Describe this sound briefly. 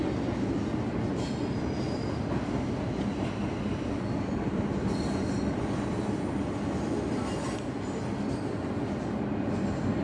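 Double-stack container train cars rolling past on a curve: a steady rumble of steel wheels on rail.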